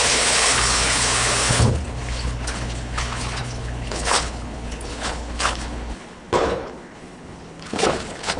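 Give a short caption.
Kitchen prep handling.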